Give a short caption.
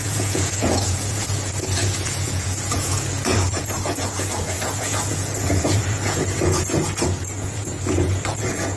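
Steel spatula stirring and scraping a thick vegetable gravy in a stainless steel kadai, with irregular clacks and knocks of metal on metal. A steady low hum runs underneath.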